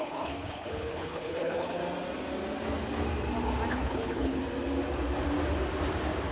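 Electric commuter train at a subway platform: its traction motors whine in several tones that shift in pitch, over a low rumble that sets in about half a second in and grows louder.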